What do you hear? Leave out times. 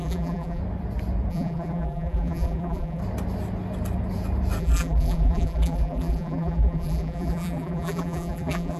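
Hands handling a small cardboard box and slicing through its tape seal with a small box cutter: light scraping and rustling.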